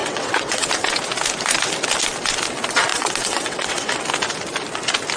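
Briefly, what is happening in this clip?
Wood fire burning in a fireplace.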